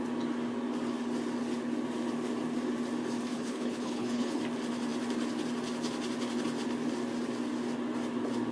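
Boar-hair shaving brush working lather over the face in faint, repeated swishing strokes, under a steady hum with one fixed low tone.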